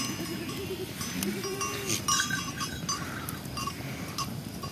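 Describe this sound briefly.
Goats bleating, with animal bells tinkling and a wood fire crackling.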